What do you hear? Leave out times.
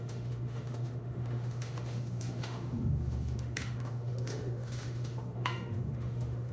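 Close-miked eating sounds: chewing with wet mouth clicks and smacks, a fried kachori torn apart by hand with sharp crackles, and a piece squished into curry. A steady low hum runs underneath.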